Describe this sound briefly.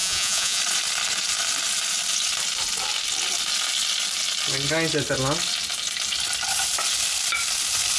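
Hot oil in a nonstick pan crackling with scattered pops as spices temper.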